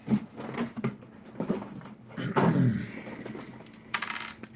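Tabletop handling sounds: a few sharp knocks and clicks, a heavier knock about halfway through, and a short rattle near the end.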